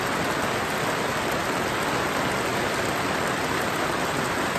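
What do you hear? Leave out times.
Heavy, steady rain falling on a fabric awning overhead and the lawn around it, with water pouring off the awning's edge.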